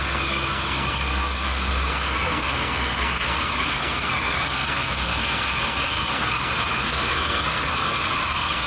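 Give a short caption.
Oxy-acetylene cutting torch hissing steadily as it cuts through a rusted, seized bolt on a truck bed cross member.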